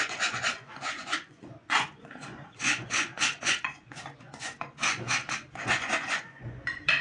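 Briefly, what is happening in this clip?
Hand file rasping back and forth along a spoon blank braced against a wooden block. The strokes are quick and rhythmic.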